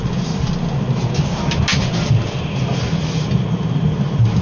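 Tram running along its track, a steady low rumble, with one sharp click about two seconds in.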